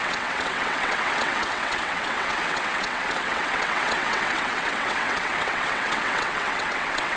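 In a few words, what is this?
crowd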